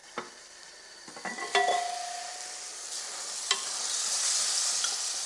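Veal pieces and onion frying in a pot and being stirred with a wooden spoon; the sizzle builds and grows louder from about halfway in. A knock with a brief ringing tone, a utensil against the pot, comes just before the sizzle builds.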